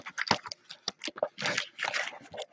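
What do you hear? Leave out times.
Trading cards handled close to the microphone: a run of short, irregular taps, scrapes and rustles.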